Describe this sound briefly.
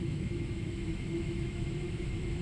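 Cabin noise inside a Boeing 777-300ER: a steady low rumble with a faint steady engine whine.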